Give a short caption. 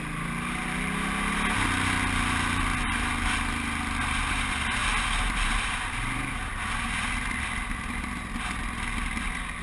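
Honda Africa Twin's parallel-twin engine accelerating.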